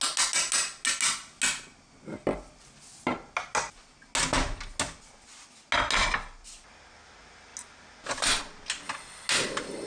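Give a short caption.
Wooden chopsticks beating an egg in a stainless steel bowl.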